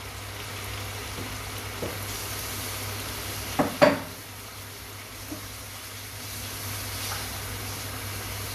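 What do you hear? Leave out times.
Chicken sizzling as it fries in a pan, over a steady low hum.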